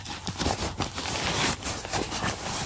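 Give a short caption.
Irregular rustling and crinkling of camping gear being handled, with many small crackles.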